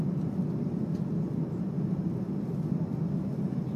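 Steady drone of an Airbus A330-300's Rolls-Royce Trent 700 engines and rushing air, heard inside the passenger cabin, low and even with no changes.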